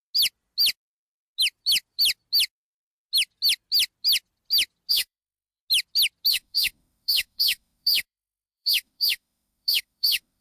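Chicks peeping: about two dozen loud, high peeps, each sliding down in pitch, in quick runs with brief pauses between.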